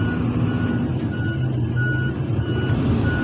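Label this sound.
road roller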